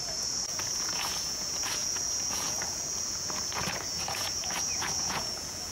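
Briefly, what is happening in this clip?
Steady high insect drone.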